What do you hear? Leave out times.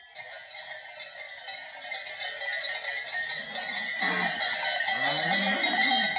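Many cowbells clanging and ringing without a break on a herd of cattle walking down a road.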